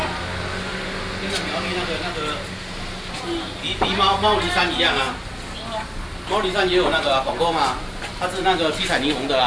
traffic sound, At the entrance to the sightseeing shops, Tourists